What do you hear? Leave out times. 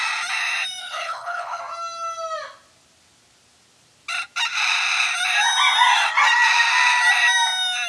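A cow mooing.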